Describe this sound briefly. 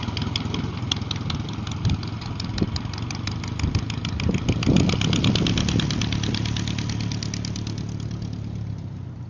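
Pietenpol Air Camper's engine and propeller running at taxi power as the plane taxis past.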